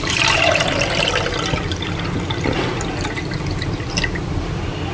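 Thick wheat-flour milk poured from a steel bowl through a stainless-steel mesh strainer into a cup: a soft trickling pour, strongest in the first second or so, then thinning, with a few faint clicks.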